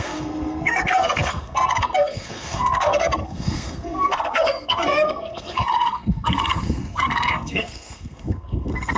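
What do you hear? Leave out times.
Domestic tom turkey gobbling again and again in short rattling bursts.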